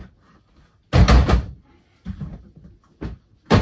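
Plastic storage crates being shifted and knocked against each other, in sudden clatters. The loudest comes about a second in, and another loud one starts near the end.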